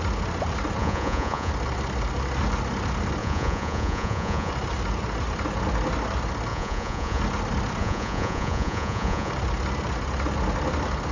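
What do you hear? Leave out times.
Tractor engine running steadily: an even, unbroken low drone.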